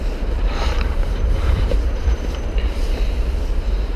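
Wind buffeting the microphone as a steady, fluttering low rumble, over a faint hiss of road traffic.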